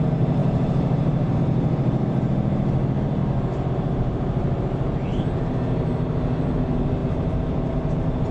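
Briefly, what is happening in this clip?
Mercedes-Benz Conecto city bus's OM936 six-cylinder diesel heard from inside the cabin while under way.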